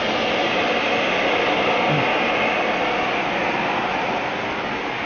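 A burning spark-and-smoke fountain on the demonstration bench, giving off a loud, steady rushing hiss that swells slightly and then eases near the end.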